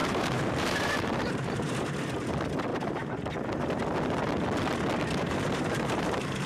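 Heavy wind buffeting the microphone over the rumble of a roller coaster train running along its track at speed.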